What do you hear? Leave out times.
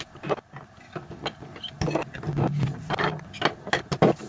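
Plastic LEGO Duplo bricks clicking together and clacking on a tabletop as they are snapped into place: a quick, irregular run of clicks.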